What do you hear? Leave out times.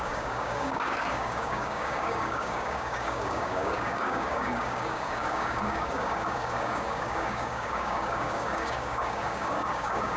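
Drain-cleaning work at a floor drain clogged with hardened grease.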